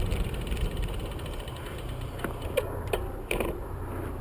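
Bicycle being ridden: a steady low rumble of tyres and wind on the bike-mounted microphone, with three sharp clicks from the bike a little past halfway, the last the loudest.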